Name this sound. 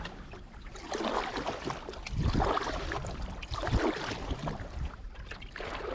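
canoe paddle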